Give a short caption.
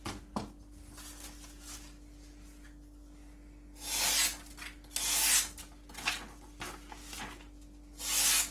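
Japanese nakiri kitchen knives slicing through sheets of paper in a paper test of edge sharpness: a series of short swishing cuts with paper rustling. Now and then a sharp clink as a steel blade is picked up from or set down on the cutting board, over a faint steady hum.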